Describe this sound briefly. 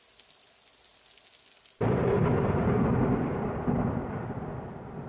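Steady light rain hiss with scattered drop ticks.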